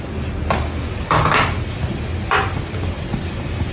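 A cooking ladle clinks and knocks against a stainless steel stockpot a few times, three or four short sharp strikes, over a steady low background hum.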